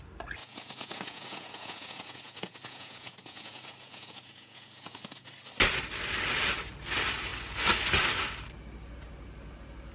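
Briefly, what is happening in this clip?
A metal spoon clicking and tapping as almond flour is scooped from a plastic bag into another.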